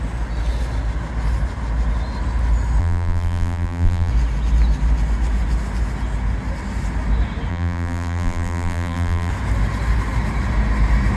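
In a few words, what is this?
train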